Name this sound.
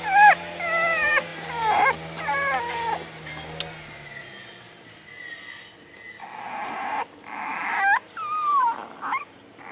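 puppy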